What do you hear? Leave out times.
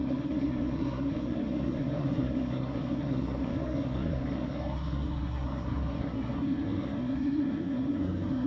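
Excavator's diesel engine running steadily.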